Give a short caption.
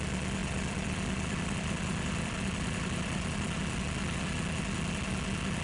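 Engine of a twin-turbocharged 2500 hp drag-racing Mustang idling steadily, heard from inside the cockpit.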